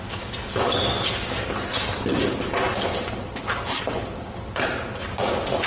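Eton Fives rally: the ball knocking sharply off the court's stone walls and gloved hands, about eight knocks with echo, amid players' running footsteps and a brief shoe squeak about a second in.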